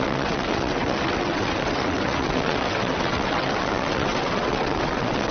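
Steady rush of wind and road noise from a car driving at highway speed, with no clear engine note standing out.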